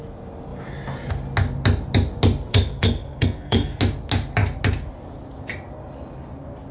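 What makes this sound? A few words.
hammer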